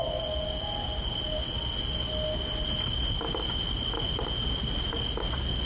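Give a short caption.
Crickets trilling steadily on two high pitches.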